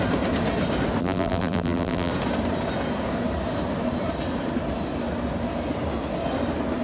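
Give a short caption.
Covered hopper cars of a fast-moving freight grain train rolling past at speed, with a steady loud rumble and wheels clacking over the rail joints.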